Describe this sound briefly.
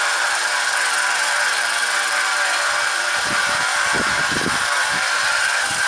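A 1x30 belt grinder running with a 2,000-grit belt while a sword edge is held against it for sharpening: a steady whir with a constant high whine, unchanging throughout.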